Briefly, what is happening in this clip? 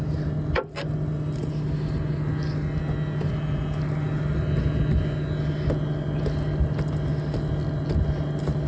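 Tractor engine idling steadily, with irregular scrapes and knocks of a hand scraper against a soil-caked plough mouldboard as the dirt is cleared off.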